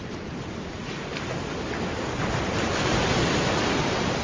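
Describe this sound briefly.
Ocean surf.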